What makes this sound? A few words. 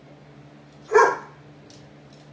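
dog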